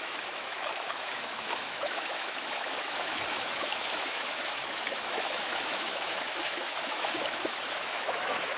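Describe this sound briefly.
Muddy storm floodwater rushing steadily down a stone-walled ravine channel, the ravine running in spate.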